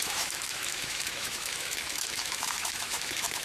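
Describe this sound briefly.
Knife cutting into a whole raw chicken on a banana leaf.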